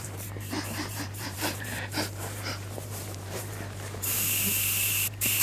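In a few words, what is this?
spray can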